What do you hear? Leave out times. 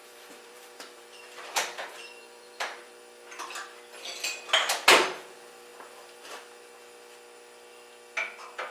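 Sharp metal-on-metal knocks and taps on a steel tractor wheel rim as a patch piece is worked into place under vise-grip clamps. A few single knocks come first.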